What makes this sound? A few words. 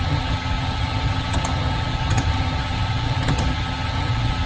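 computer mouse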